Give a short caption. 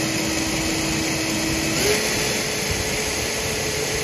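Electric drill running steadily while drilling a small pilot hole in sheet metal.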